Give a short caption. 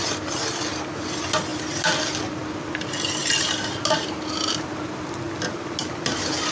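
Metal spoon stirring thick mango kheer in an aluminium pot, scraping and clinking against the sides and bottom at irregular moments, over a steady low hum.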